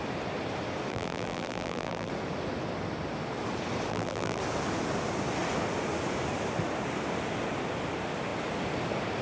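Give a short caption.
Ocean surf breaking on the shore.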